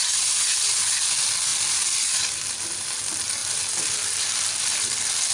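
Capsicum and onion sizzling in sauce in a non-stick kadai over a high flame while being stirred with a silicone spatula. The sizzle is loudest for the first couple of seconds, then settles lower.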